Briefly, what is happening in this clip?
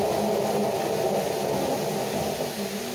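Fan-assisted Boilex Ultraclean 1 stove running: its fan and fan-forced flame make a steady low rushing noise that fades evenly as the fan is turned down and the burn's power drops.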